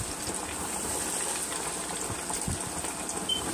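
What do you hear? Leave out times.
Chicken pieces deep-frying in hot grease in a pan: a steady bubbling sizzle with scattered small crackles.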